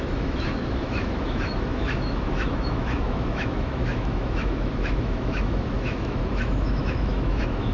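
Baitcasting reel ticking about twice a second as the lure is wound in, over a low steady rumble.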